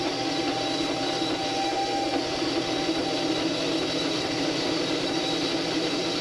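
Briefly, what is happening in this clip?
A 10-inch benchtop bandsaw, slowed with a speed reduction pulley kit, is sawing through 1-inch round tubing with a .095-inch wall. The blade-on-metal cutting noise is steady.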